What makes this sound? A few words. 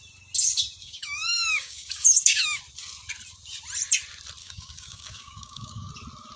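animal calls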